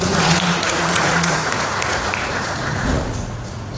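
Audience applauding, fading out about three seconds in.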